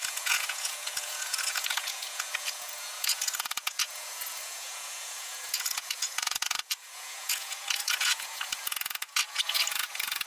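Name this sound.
bench grinder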